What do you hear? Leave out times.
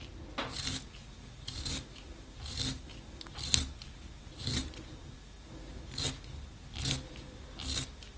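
Wooden pencil turned by hand in a small handheld plastic pencil sharpener.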